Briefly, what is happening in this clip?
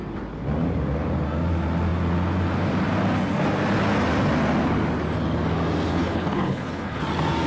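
Heavy diesel dump trucks driving past one after another at close range, their engines running loud and low.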